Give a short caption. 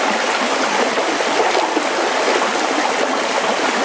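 Shallow woodland stream running over rocks between ice and snow, a steady rushing babble; it has been flowing again since a thaw.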